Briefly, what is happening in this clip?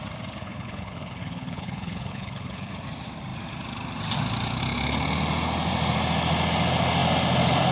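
Farm tractor's diesel engine running steadily as it pulls a seed drill across the field.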